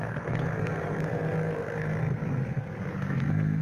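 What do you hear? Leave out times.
Off-road engine of a quad or dirt bike revving up and down while riding, close and loud, with scattered knocks from the rough ground.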